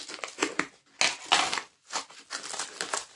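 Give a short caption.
A parcel's packaging being torn and crumpled open by hand.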